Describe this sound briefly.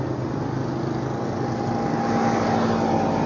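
Engines running steadily.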